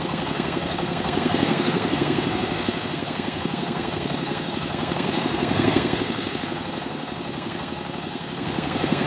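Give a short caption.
Sawmill machinery running steadily while a saw cuts mahogany.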